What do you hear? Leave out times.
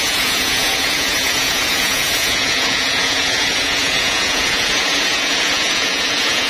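Band sawmill running with a steady high noise as the blade rips lengthwise through a log.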